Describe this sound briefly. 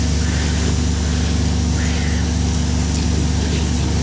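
A vehicle engine idling with a steady low hum.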